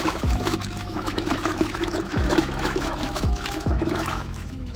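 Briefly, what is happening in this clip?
Splashing and sloshing in a bucket of soapy wash water as a chenille microfiber wash mitt is swished and rinsed in it.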